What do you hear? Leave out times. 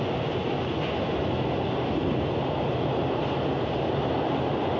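Diesel regional train running, heard from inside the carriage: a steady low engine drone over rolling wheel and track noise.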